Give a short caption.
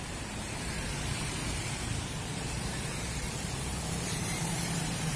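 Busy road traffic of motorcycles and cars passing close by, a steady rumble.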